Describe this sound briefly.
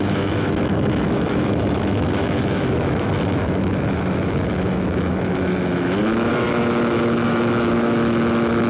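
Engines of small aircraft in flight, more than one running at once at steady speeds.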